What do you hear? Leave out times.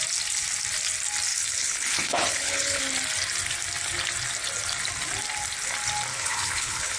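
Sliced hotdogs frying in hot cooking oil in a pan: a steady sizzle, with a handful of sharp clicks scattered through it.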